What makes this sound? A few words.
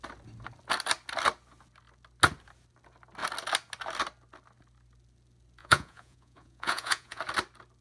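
toy dart blaster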